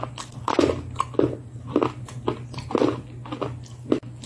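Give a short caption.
Close-miked biting and chewing of brittle white sticks.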